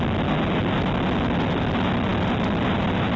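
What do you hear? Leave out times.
Onboard sound of a dirt-track modified race car's V8 engine, loud under a constant rush of noise.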